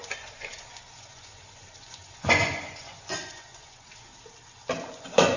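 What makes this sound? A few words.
frying pan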